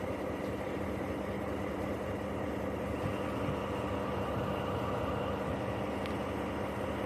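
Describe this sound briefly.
Diesel locomotive SU160 idling at a standstill: a steady engine drone with a constant low hum.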